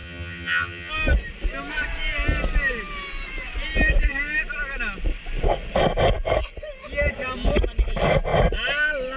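People's voices talking and calling over small sea waves washing in the shallows, with wind buffeting the microphone.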